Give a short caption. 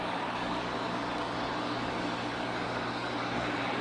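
Steady hum and hiss of running aquarium equipment, an electric air pump feeding the tank's air line.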